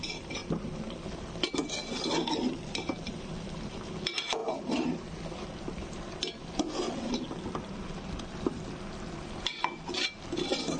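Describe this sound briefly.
Metal spoon stirring and scraping spice-coated taro chunks in a metal pot as they fry in oil, over a steady sizzle.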